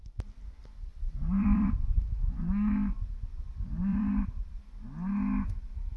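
A farm animal calling over and over: short calls about a second apart, each rising briefly then holding its pitch, starting about a second in.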